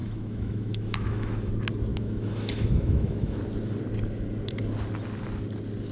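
Steady low motor hum, with a few sharp clicks and ticks from the spinning rod and reel being handled.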